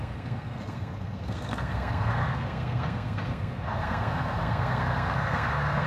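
Leyland double-decker bus engine running, heard from inside the bus behind the driver's cab, its note climbing slightly in the second half.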